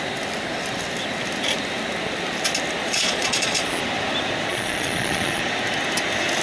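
Distant Rolls-Royce Trent 772B-60 turbofans of an Airbus A330-200 running at low taxi thrust as it lines up on the runway: a faint steady hiss with a thin whine, slowly growing louder. A brief cluster of sharp clicks about two and a half seconds in.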